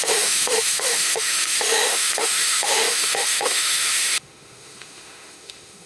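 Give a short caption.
Food sizzling loudly as it fries in a hot metal pot, with a utensil stirring and scraping against the pot.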